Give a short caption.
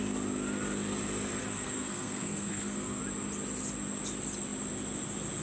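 Outdoor ambience of road traffic going by.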